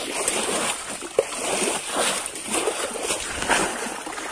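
Water being bailed by hand with metal bowls: repeated irregular splashes and sloshes as the bowls dip in and throw water out, over a steady rush of water pouring through a fishing net.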